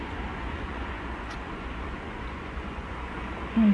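Steady low rumble inside a car, with a short, loud hummed 'mm' sliding down in pitch near the end, as someone savours a mouthful.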